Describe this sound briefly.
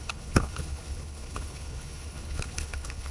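Car rolling slowly down a street, heard from inside the cabin: a steady low rumble with scattered light clicks and knocks from the suspension.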